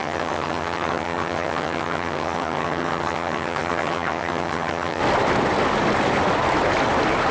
Brook, In the river, stream, traffic sound, birds
Zoom H2n MS+XY